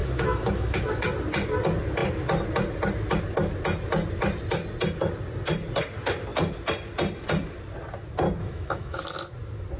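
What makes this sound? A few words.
chipping hammer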